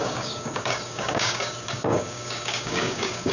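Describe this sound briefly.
Irregular clicks and knocks of a DVD player's power-supply circuit board and small tools being handled and set down on a workbench.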